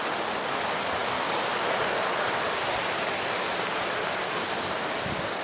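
Steady hiss of wind blowing over the microphone and through tall grass, with the low rumble largely missing.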